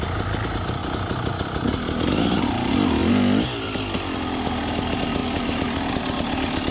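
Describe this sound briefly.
Enduro dirt bike engines running hard off-road, the pitch rising and falling with the throttle.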